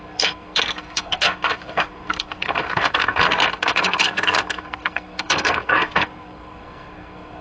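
Plastic pepperoni package crinkling as it is picked up and handled: a rapid, irregular run of crackles that stops about five and a half seconds in.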